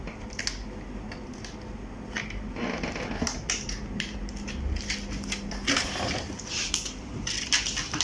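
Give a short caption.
Plastic display bezel of an HP ProBook 450 G6 laptop being pried off by hand: a run of irregular small clicks and crackles as its locking clips let go and the plastic flexes.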